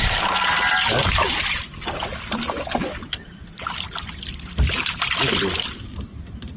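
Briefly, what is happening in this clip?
Small waves slapping and sloshing against the boat's hull in irregular bursts.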